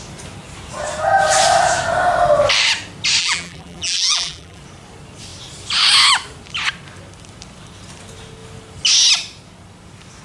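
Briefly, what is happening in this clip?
Young long-tailed shrike (cendet) giving its begging calls.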